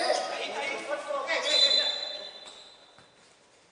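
Futsal players shouting and calling to each other in an echoing sports hall, with ball and feet sounds on the court floor. The shouting dies down over the last second or so.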